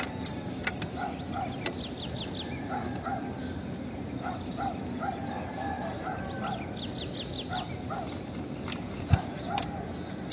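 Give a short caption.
Female bananaquit calling.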